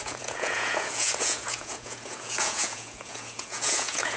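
Clear packing tape being picked at and peeled from a small cardboard box, with the cardboard rustling and scraping under the fingers in short, irregular scratchy bursts.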